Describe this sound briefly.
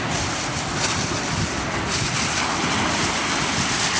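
Ocean surf washing onto the beach, with wind blowing on the microphone.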